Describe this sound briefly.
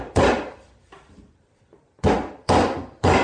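Black walnut panel being knocked down by hand to seat its glued tongue into the groove of the mating panel.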